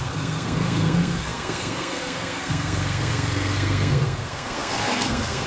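A low engine rumble that swells and eases in uneven surges.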